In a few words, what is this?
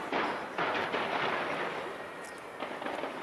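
fireworks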